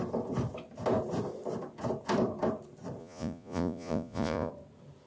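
Screwdriver turning out a screw from a tumble dryer's sheet-metal cabinet: a run of faint, irregular clicks and scrapes, about two or three a second, then one more click near the end.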